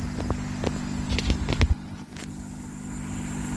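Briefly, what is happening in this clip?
FS E.636 electric locomotive running with a steady low hum as it pulls out.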